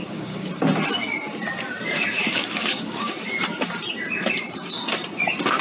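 Small birds chirping, with a sharp knock about a second in and a few lighter clicks.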